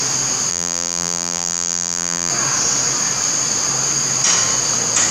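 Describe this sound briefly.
A steady, high-pitched insect chorus in forest, holding two close pitches throughout. Scattered short clicks and ticks come over it.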